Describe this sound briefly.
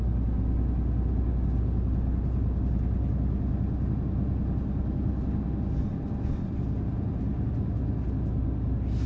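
Hino Blue Ribbon KC-HU2PMCE city bus diesel engine running under way, heard from inside the bus.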